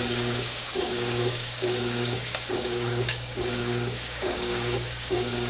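Washing machine running in the background, its motor humming in regular pulses about once a second as it agitates. There is a single sharp click about three seconds in.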